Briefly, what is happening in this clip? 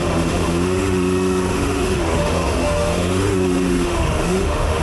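Dirt bike engine running steadily at low revs.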